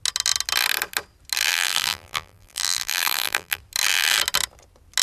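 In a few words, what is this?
swing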